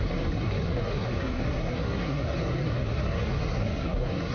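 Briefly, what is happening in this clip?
Ducati Multistrada 1200's V-twin engine running steadily on the move, mixed with wind rush.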